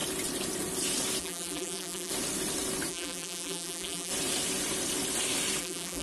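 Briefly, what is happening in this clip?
Oil in a wok hissing as it heats.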